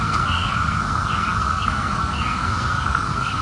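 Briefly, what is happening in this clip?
Outdoor ambience: birds calling over and over above a steady high-pitched hum.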